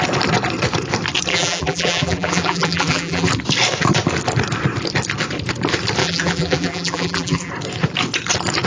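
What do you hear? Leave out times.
Close-miked chewing of a spicy raw-fish salad with noodles: a dense, irregular run of wet mouth clicks and small crunches.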